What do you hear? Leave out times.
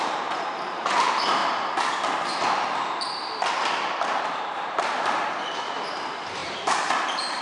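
One-wall paddleball and handball doubles rally.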